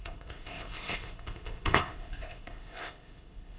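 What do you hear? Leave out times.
Sony CMT-CP33MD's cassette deck mechanism being worked by hand into its brackets in the metal chassis: scattered plastic-and-metal clicks and scrapes.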